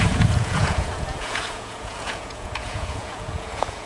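Low rumbling wind noise on the microphone while skiing, strongest for the first second and a half and then easing, with a few faint clicks.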